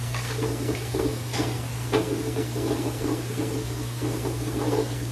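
Whirlpool top-load washing machine running its calibration self-test: a steady low hum with irregular rattling and scattered clicks as it works through its parts (motor, spin pump, coupler) one by one.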